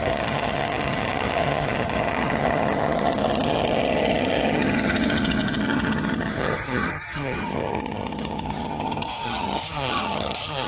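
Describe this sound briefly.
Small two-stroke gas engines of 1/5-scale RC Baja cars running and revving.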